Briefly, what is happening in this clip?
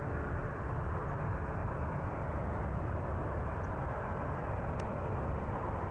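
Airbus A321 on final approach with its landing gear down, its jet engines giving a steady rumble and rush that grows slowly louder as it comes nearer.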